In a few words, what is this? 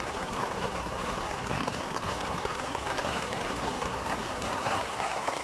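rain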